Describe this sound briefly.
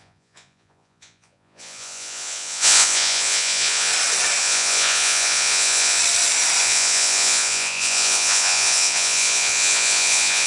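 Dremel-driven motorized equine dental float grinding down the teeth of a horse skull: after a few clicks.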